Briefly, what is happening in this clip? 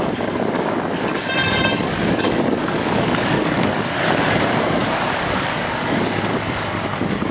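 JCB backhoe loader's diesel engine running steadily, with heavy wind noise on the microphone.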